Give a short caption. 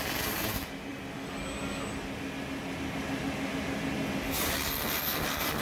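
Laser cleaning head ablating residue from a tire mold segment.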